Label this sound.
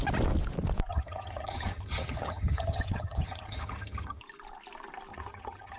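water trickle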